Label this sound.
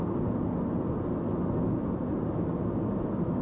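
car interior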